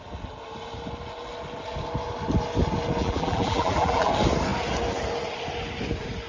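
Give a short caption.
Two Ford F-150 Lightning electric pickups roll slowly past one after the other on wet pavement. Each one swells up and fades away, with tyre hiss and a steady hum from the pickup's low-speed pedestrian warning sound.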